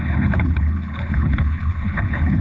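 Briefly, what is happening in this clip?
Water rushing along the hull of a racing double scull under way, with wind buffeting the microphone: a steady rushing noise over a strong low rumble.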